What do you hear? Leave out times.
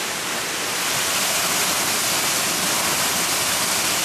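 A tall waterfall plunging into its pool: a steady rush of falling water, running strongly after a week of heavy rain.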